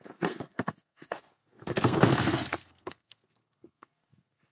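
Oranges tipped from a plastic bucket into a plastic crate. A few separate knocks of fruit and bucket, then, about one and a half seconds in, a dense rattle of oranges tumbling into the crate for about a second, then a few scattered knocks.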